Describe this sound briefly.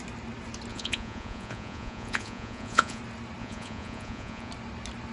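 A ladle stirring vegetable soup in a skillet: soft sloshing of broth and vegetables, with a few light clicks of the ladle against the pan.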